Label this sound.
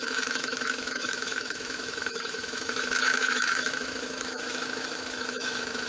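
model steam engine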